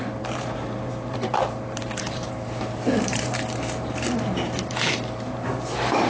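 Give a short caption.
Espresso-bar handling sounds.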